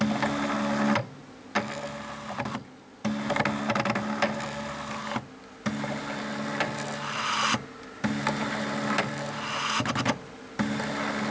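Stepper motor of a DIY belt-driven ventilator whining as it drives the carriage back and forth against a bag-valve mask, in repeated strokes of one to two seconds each, with short pauses between breaths.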